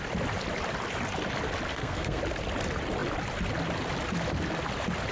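Water swishing along a moving pedal kayak's hull, with wind buffeting the microphone in irregular low thumps that grow stronger near the end.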